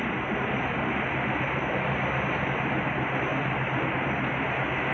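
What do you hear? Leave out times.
Pet food extrusion production line running: a steady, loud mechanical noise from the screw extruder and its motors, with a constant low hum underneath.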